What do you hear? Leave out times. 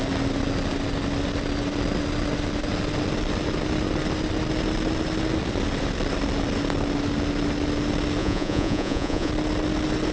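Motorcycle engine pulling away and accelerating up through the gears.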